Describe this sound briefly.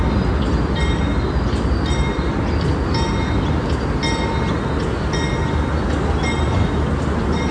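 Indian Pacific's stainless-steel passenger carriages rolling slowly past: a steady rumble of wheels on rail.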